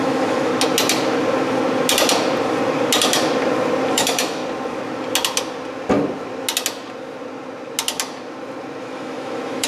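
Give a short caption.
Ratchet chain binder being cranked tight on a chain.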